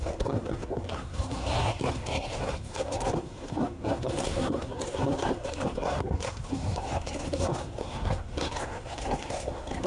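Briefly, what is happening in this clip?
Freezer frost being scraped off the frosted walls of a freezer with a spoon and crunched between the teeth, close to the microphone: a dense run of crisp scrapes and crunchy bites.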